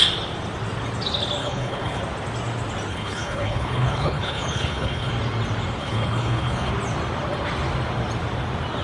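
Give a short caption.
Birds calling and chirping.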